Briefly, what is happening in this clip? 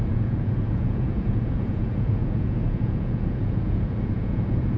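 Steady cabin roar of an Airbus A350-900 airliner during its descent: Rolls-Royce Trent XWB engines and airflow over the fuselage, heavy in the bass.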